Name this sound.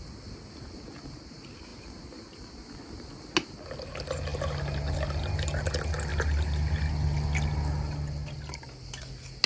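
water pouring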